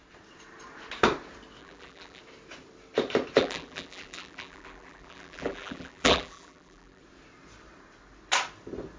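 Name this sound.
cordless drill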